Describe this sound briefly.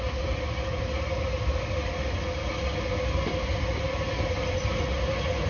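Unrebuilt Bulleid West Country class light pacific 34092 City of Wells, a three-cylinder steam locomotive, arriving at the head of its train and growing steadily louder as it comes nearer.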